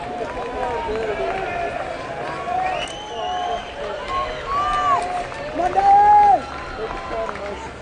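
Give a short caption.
Large ballpark crowd of many voices shouting and calling at once.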